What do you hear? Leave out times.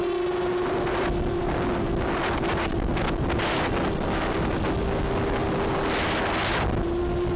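ImmersionRC Vortex FPV quadcopter's brushless motors and propellers whining loudly at a steady pitch in flight, the pitch dipping and rising a little as the throttle changes. Gusts of wind buffet the onboard microphone.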